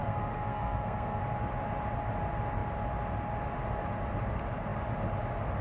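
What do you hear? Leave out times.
Inside the carriage of a Chinese high-speed train running at a steady speed: an even low rumble of wheels and air, with a steady high whine over it.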